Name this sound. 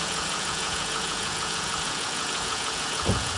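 car engine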